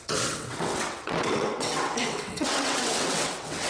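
Metal wire-grid climbing panel rattling and thudding against the plywood behind it as a capuchin monkey climbs and swings on it, in three loud bursts about a second apart.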